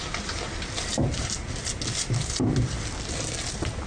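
Silicone spatula stirring moist biscuit crumbs in a glass bowl: faint, soft scraping and squishing, with two slightly louder strokes about a second and two and a half seconds in.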